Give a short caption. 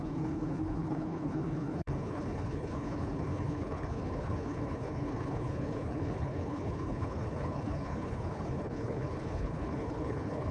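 Steady in-flight noise of a jet aircraft heard from inside its cockpit.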